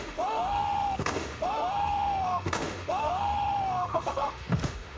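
A football kicked hard and smashing through a thin wooden board with a loud bang, followed by several more sharp bangs about every second and a half, each with a falling, swooping tone after it.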